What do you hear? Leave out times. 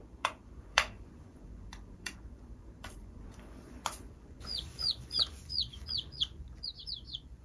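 Young chicks peeping in quick runs of short, high, falling cheeps, after a spell of sharp taps from chickens pecking grain off a plate.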